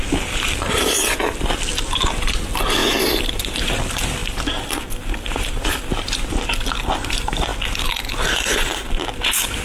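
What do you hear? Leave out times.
Close-miked eating: a person biting and chewing food picked up by hand, with many sharp crunches and crackles coming irregularly.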